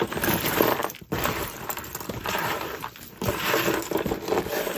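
A jumble of costume jewelry (metal chains, beads, bangles and earrings) poured out of a cardboard box, rattling and clinking in about three pours with short pauses between them.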